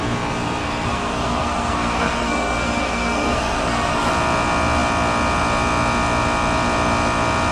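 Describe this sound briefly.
Heat pump outdoor unit running in heat mode with its outdoor fan switched off by a mild weather switch: the compressor gives a steady hum with several steady tones. The fan is held off to keep head pressure down on a mismatched system.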